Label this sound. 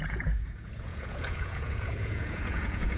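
boat engine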